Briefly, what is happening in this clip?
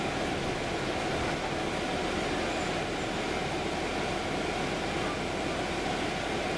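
Cabin noise of a 2011 Orion VII hybrid transit bus under way: steady drivetrain hum with road and tyre noise, heard from inside the passenger cabin.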